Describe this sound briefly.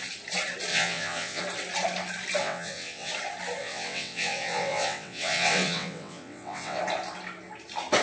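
Water running from a kitchen tap while dishes are washed in the sink.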